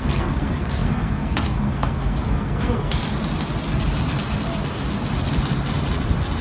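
Electric arc welding on steel: a few sharp crackles in the first two seconds, then a steady crackling sizzle of the welding arc from about three seconds in, over a low rumble.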